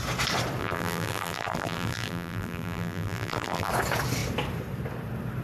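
Sheets of paper being handled and slid on a desk: a series of short rustling, scraping sounds.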